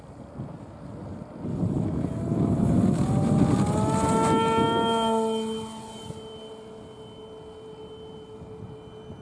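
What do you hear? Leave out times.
Electric motor and propeller of a foam RC trainer plane throttling up for takeoff.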